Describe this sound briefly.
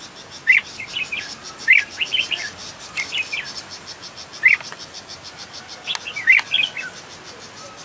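Red-whiskered bulbuls calling back and forth in short, clear whistled notes.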